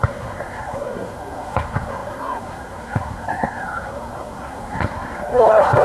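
A volleyball being struck by hands and forearms during a beach volleyball rally: five sharp slaps about a second apart, the second one the loudest. Distant voices run underneath, with a burst of several people calling out near the end.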